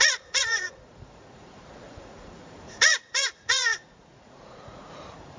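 Rabbit squealing: short, high, rising-and-falling cries in two quick runs of three, about three seconds apart.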